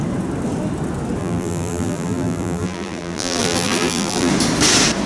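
Steady low street background noise, then, starting about three seconds in, a quick irregular run of loud strikes: kicks and punches landing on a hanging heavy bag.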